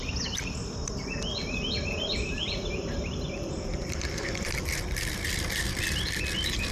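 Songbirds singing in repeated short chirping phrases over a steady, high insect drone. A few sharp clicks come about a half and four and a half seconds in, and a low rumble runs underneath.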